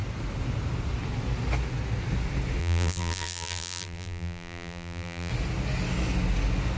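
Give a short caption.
Low, steady motor-vehicle rumble.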